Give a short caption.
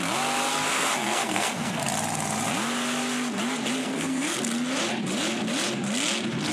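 Mega mud trucks' big engines revving hard at full throttle, the pitch rising and falling again and again, as the trucks race through the mud pit with their tyres churning and throwing mud.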